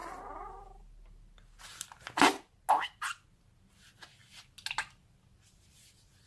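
White foam being squeezed out of the snipped fingertips of a pink rubber glove: a loud, squealing squelch of foam and air forced through the openings that fades over about a second and a half, then a run of sharp, wet squelches and pops as the glove is squeezed again, and softer crackles near the end.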